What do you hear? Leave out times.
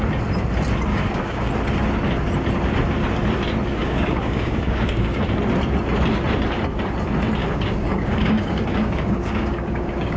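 Cat 314E excavator working a pile of rock and soil: the engine and hydraulics run steadily under a held whine, with frequent metallic clanks and rattles from the machine and the rock.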